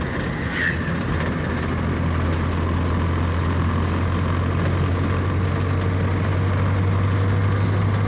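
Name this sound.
car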